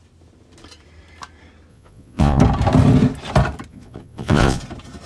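Dishware being handled and set down into a plastic tub: after faint rustling, a series of loud knocks and clatters, from about two and a half seconds in, as a Thermomix's stainless-steel mixing bowl goes in among the pans.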